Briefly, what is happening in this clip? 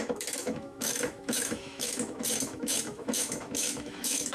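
Socket ratchet wrench being worked in short strokes.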